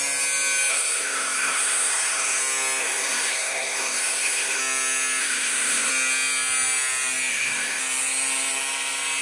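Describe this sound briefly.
Angle grinder with a thin cut-off disc cutting stainless steel trays: a steady motor whine over the hiss of the disc grinding through the metal.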